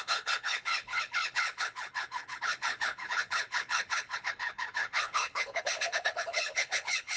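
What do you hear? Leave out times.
Laughing kookaburra's laughing call: a long run of rapid, rolling notes.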